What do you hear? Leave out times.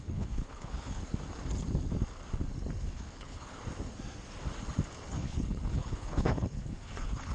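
Wind buffeting the microphone of a mountain-bike-mounted camera at speed on a dirt singletrack descent, over an uneven rumble of tyres and bike rattling on the rough ground.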